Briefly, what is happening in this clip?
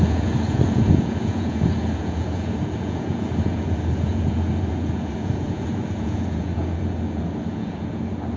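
ET2M electric multiple unit pulling out of the station past the platform, its wheels and cars rumbling over the rails, the sound fading steadily as the train draws away.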